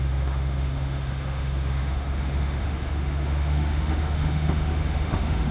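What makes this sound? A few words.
train whistle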